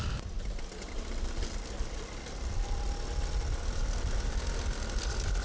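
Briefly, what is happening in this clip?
Vintage Vespa Super 150 two-stroke scooter running at steady riding speed, heard as a deep, even rumble of engine and wind on a helmet-mounted microphone.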